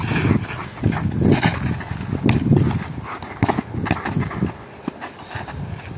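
Children's shoes running and scuffing on a dirt football pitch, with one sharp kick of the ball about three seconds in.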